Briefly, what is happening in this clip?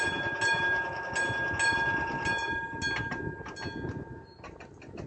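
Railway level-crossing warning bell ringing with a fast, even stroke over a steady ringing tone.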